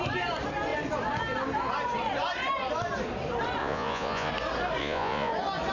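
Several spectators talking and calling out at once, with overlapping voices close to the microphone and a louder call about halfway through.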